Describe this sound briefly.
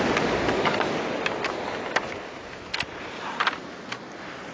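About ten sharp clicks and knocks, spaced irregularly, from a tripod's leg sections and locks being handled as it is folded down.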